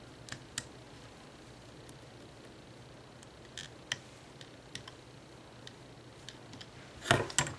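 Scattered small clicks of a metal-tipped hook on the plastic pegs of a rubber-band loom as bands are hooked up and looped over, with a cluster of louder knocks near the end as the loom is handled.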